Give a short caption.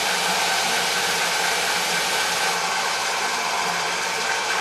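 Drill press running with a polishing wheel in its chuck while a brass piece on a wooden block is held against the spinning wheel: a steady motor hum under a scrubbing hiss that changes in strength a few times.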